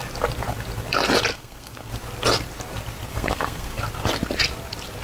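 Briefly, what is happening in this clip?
Close-up bites into a braised meat joint eaten by hand, with chewing and tearing of the meat.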